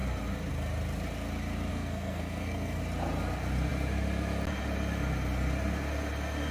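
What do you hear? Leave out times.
Daewoo G25E-3 forklift engine running steadily at a low idle while the forklift holds and positions a tractor tire.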